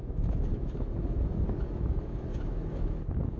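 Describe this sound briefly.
Polaris RZR side-by-side driving on a gravel road, its engine running steadily under heavy wind noise buffeting the hood-mounted microphone, with short ticks now and then from gravel.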